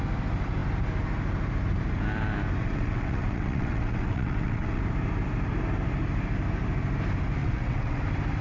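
Komatsu PC200-8MO excavator's six-cylinder diesel engine idling steadily, a continuous low, even pulsing.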